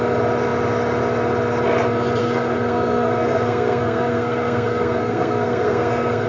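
Benchtop drill press motor running steadily with a constant hum while it drills holes in a thin leather finger tab. There is a sharp click near the end.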